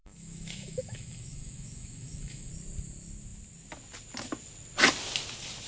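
A long-poled harvesting sickle cutting an oil palm frond: a few light knocks, then a sharp loud crack about five seconds in, followed by the rustle of the frond coming down about a second later. A steady high-pitched whine runs underneath until the cut.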